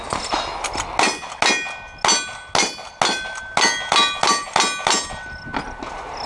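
Rapid gunfire from a cowboy action shooting stage: a string of shots about two a second, each followed by the clang and ringing of a struck steel target.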